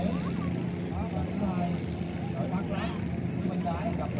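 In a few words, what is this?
outboard motor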